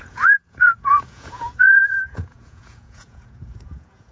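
A person whistling a short run of five or six notes, the first rising, the last held for about half a second, followed by a soft thump.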